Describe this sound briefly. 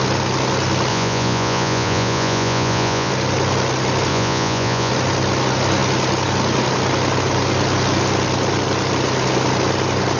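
Twin Rolls-Royce Merlin V-12 engines of a de Havilland Mosquito running together with propellers turning, steady, with no change in speed and a regular low throb.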